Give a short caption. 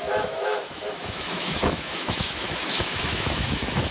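Steam trains running side by side, with steady rolling noise and wheel clatter on the rails.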